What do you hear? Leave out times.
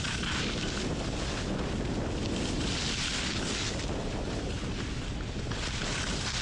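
Wind buffeting the microphone of a camera on a pole during a fast ski descent, a steady low rumble. Over it, the scraping hiss of edges carving packed snow swells and fades with each turn.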